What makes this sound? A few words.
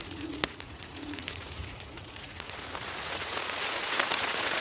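rain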